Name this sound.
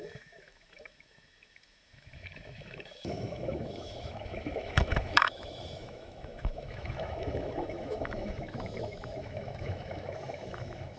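underwater bubbles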